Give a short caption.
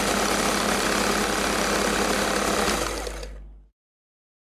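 Electric food processor running at full speed, its blade mixing chopped onion with breadcrumbs and spices.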